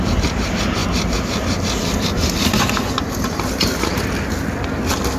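Hand saw cutting through black plastic water pipe in quick back-and-forth rasping strokes, with two sharper clicks near the middle.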